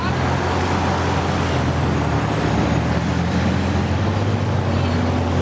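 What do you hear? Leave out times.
Corvette V8 engines running at low speed as a line of cars passes one after another.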